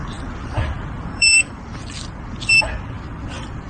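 Metal detector giving two short, high, steady-pitched beeps about a second and a quarter apart, signalling a metal target in the ground, over faint scratchy rustling.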